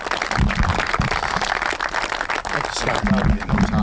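Crowd applauding: many hands clapping in a dense, steady patter, with voices talking under it near the end.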